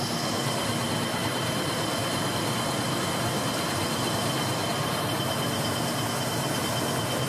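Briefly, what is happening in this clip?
Mi-8 helicopter's twin turbine engines and main rotor running up close, a loud steady din with several high whining tones.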